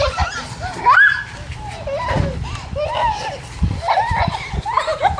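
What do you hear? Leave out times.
Young children's high-pitched play vocalisations.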